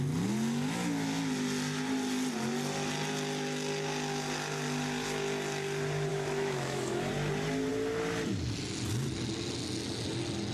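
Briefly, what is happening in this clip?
Mega truck's engine revving hard.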